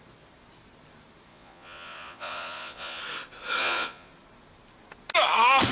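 A man's loud breaths and snorts, followed a little past four and a half seconds in by a loud, high, wavering vocal cry without words.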